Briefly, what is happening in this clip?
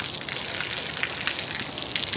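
Water streaming down from overhead and spattering on a wet pavement.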